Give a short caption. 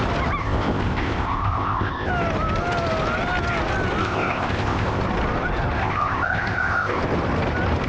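Roller coaster train running on its track: a loud, steady rumble of the cars and wind on the microphone, with riders' shrieks and yells wavering in pitch over it.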